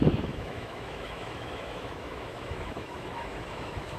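Steady low outdoor rumble of distant traffic, with a brief low bump just after the start.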